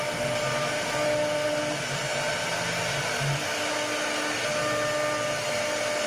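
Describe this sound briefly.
CNC router cutting a wooden door panel: the spindle runs with a steady whine and rush that never stops.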